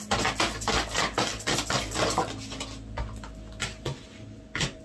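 Oracle cards being shuffled and handled: a quick run of light clicks and flicks for about two and a half seconds, then a few single clicks.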